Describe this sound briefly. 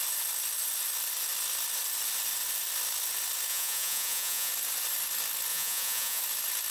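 1500 W TOTAL TH115326 rotary hammer drilling into concrete in hammer-drill mode.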